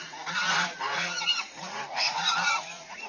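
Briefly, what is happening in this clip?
A flock of domestic geese, white Chinese geese and brown African geese, honking over one another in many quick, overlapping calls.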